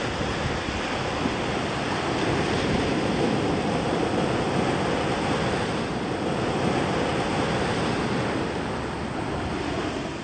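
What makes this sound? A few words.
surf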